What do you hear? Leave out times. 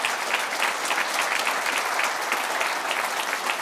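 Audience applauding.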